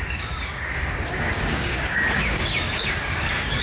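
Birds calling over low outdoor background noise, with a short call and then a few quick downward-sliding chirps about one and a half to two and a half seconds in.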